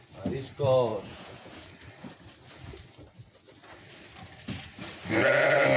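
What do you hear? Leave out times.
Latxa sheep bleating.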